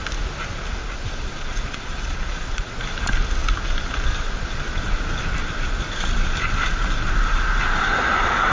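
Wind rumbling on the microphone over rolling road noise from a bicycle on 700x35 Specialized Nimbus Armadillo tyres. A steady hiss grows louder near the end, and there are a few faint clicks.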